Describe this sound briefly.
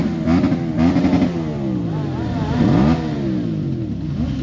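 A group of motorcycles, sport bikes and cruisers, revving their engines over and over, the rises and falls of several bikes overlapping.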